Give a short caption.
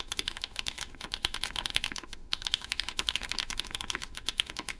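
Steady fast typing on a custom mechanical keyboard with lubed Creampaca linear switches, a polycarbonate plate and GMK keycaps: a dense stream of keystroke clacks.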